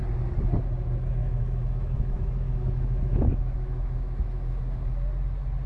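Farm tractor engine running steadily at low speed, heard from on board: a low, even hum.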